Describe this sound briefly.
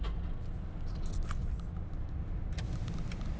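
Car driving along a city street, heard from inside the cabin.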